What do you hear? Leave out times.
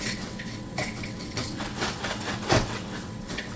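Flakes and pecan clusters of Post Great Grains Crunchy Pecan cereal poured from the box's plastic liner into a ceramic bowl: faint rustling of the bag with scattered small clicks of pieces landing.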